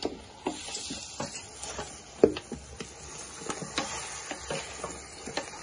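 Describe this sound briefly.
Wooden spoon stirring chicken pieces in a metal cooking pot, with irregular knocks and scrapes against the pot over a steady hiss from the cooking.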